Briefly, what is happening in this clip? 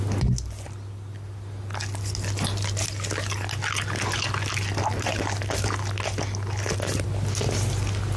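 Goldendoodle chewing and biting rare steak close to the microphone: irregular wet smacks and chewing clicks over a steady low hum.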